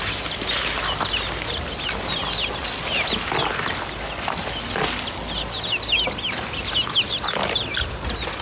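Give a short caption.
Chickens clucking in a farmyard.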